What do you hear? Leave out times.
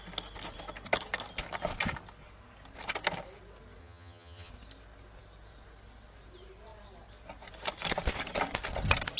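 Caged European goldfinch flapping its wings in bursts against the metal bars, rattling the cage as it panics at a kestrel's attack. The flapping comes in short bursts.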